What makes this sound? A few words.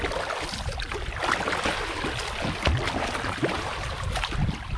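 canoe paddle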